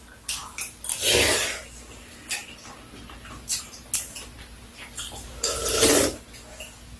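Eating at the table: metal spoons clicking against bowls, with a few louder wet slurping sounds as stew is spooned up and eaten.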